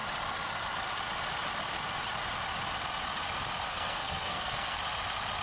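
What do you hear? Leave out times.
RC buggy's motor and drivetrain whining, the pitch rising and falling with the throttle. Under it is a steady rumble of the tyres rolling over a rough gravel road.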